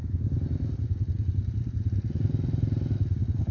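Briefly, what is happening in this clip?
ATV (quad bike) engine running as it approaches along a dirt trail, growing louder.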